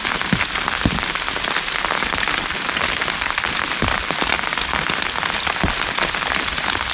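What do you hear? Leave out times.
Rain falling on an umbrella: a steady patter with many individual drops striking sharply and irregularly.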